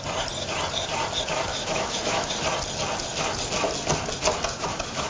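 Chef's knife chopping roasted turkey thigh meat on a wooden surface: quick, evenly repeated strokes of the blade, several a second.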